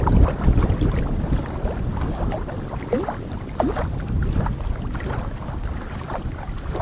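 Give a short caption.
A hooked catfish thrashing and splashing at the water's surface.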